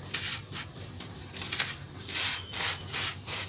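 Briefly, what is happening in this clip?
Dry cement-sand powder crumbled and sifted through bare fingers: gritty crackling as clumps break, and soft hissing as the powder streams back onto the pile. A faint steady low hum runs underneath.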